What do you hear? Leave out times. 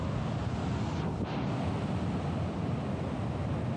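Steady rushing of a fast-flowing river over stones.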